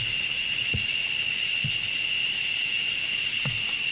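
Steady, high-pitched chorus of night insects such as crickets, running unbroken, with a few faint low thumps.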